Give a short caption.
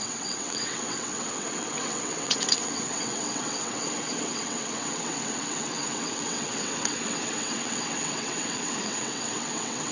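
A steady, high insect chorus with runs of faint, evenly pulsed chirps beneath it. A few brief knocks break in.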